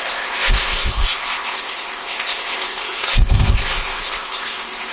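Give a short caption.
Pork, onion and whole tomatoes sizzling in a frying pan as they are stir-fried with a silicone spatula. There are three low knocks of the spatula against the pan.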